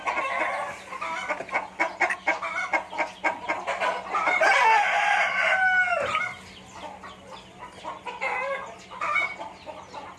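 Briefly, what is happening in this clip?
Young chickens clucking and calling in quick short notes.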